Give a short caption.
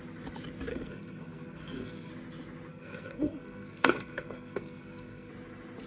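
Cardboard sweets box being handled on a kitchen counter: soft taps and rustles.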